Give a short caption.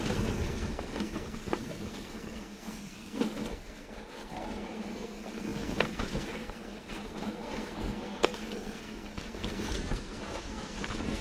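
Mountain bike ridden fast down a dirt and gravel forest trail: tyres crunching over the ground and the bike rattling over bumps, with wind buffeting the camera's microphone.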